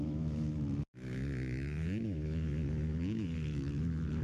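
Motocross dirt bike engines running on the track, rising and falling twice in quick revs as the riders work the throttle. The sound cuts out completely for a moment about half a second in.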